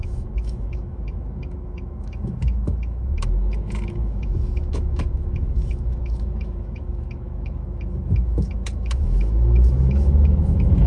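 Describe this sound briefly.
Car being driven, heard from inside the cabin: a steady low engine and road rumble.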